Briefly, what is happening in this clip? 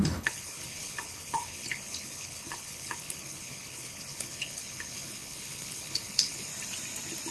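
Bathroom sink faucet running a thin stream of water into the basin, a quiet steady hiss with scattered small drips and plinks.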